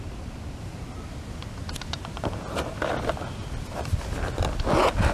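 Pages of a spiral-bound handmade book being turned by hand: paper rustling against the wire binding with light clicks, starting about one and a half seconds in and loudest near the end.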